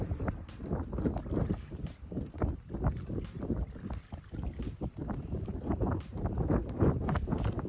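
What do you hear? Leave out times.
Strong wind buffeting the microphone, a loud low rumble full of irregular gusts, over choppy water lapping around a person wading waist-deep.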